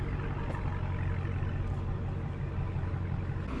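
Steady low hum of city street traffic, with the even drone of an idling engine underneath.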